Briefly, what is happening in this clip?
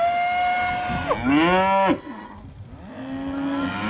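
Steers mooing.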